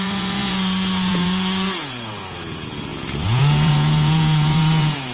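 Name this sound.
chainsaw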